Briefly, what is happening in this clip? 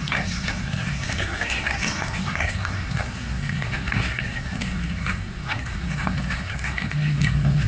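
Labrador-mix dog eating from a stainless steel bowl: quiet chewing and licking with many small irregular clicks. A faint, steady low hum runs underneath.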